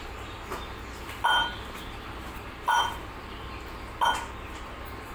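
Stainless-steel bowl and plate clinking against each other three times, about a second and a half apart, each clink ringing briefly, after a fainter tap.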